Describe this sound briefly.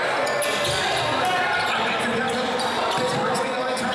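Basketball bouncing on a hardwood gym floor during play, amid many voices of players and spectators echoing in a large hall.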